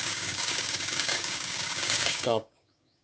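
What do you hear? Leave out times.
Robot car's two DC gear motors running the wheels with a steady whirr and a fast, fine clatter.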